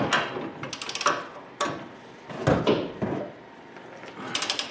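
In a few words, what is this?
ratchet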